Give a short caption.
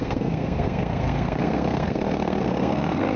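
Dirt bike engine being ridden along a trail, its pitch rising and falling over and over as the throttle is opened and closed.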